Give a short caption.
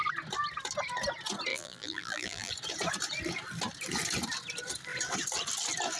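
Grey francolin adults and chicks pecking and scratching in a shallow basin of dry soil and feed: many quick, irregular clicks and taps of beaks against the basin, with a scratchy rustle.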